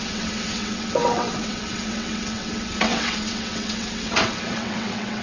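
Oiled onions and mushrooms sizzling on a hot sheet pan, a steady hiss under a low steady hum. Two sharp clanks cut in, about two and a half seconds in and again a second and a half later.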